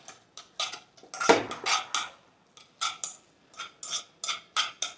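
Chopsticks clicking and scraping against a non-stick pan while tossing cooked instant noodles in sauce: a rapid, uneven run of short taps, about two a second.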